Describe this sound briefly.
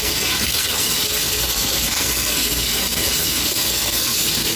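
A steady, even hiss.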